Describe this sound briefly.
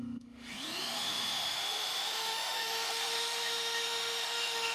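Bosch Colt trim router on a Shapeoko 2 CNC machine cutting a workpiece.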